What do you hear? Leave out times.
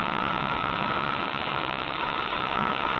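Vehicle engine running while travelling along a road.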